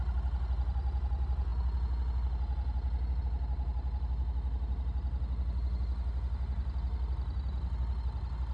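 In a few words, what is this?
motorcycle engine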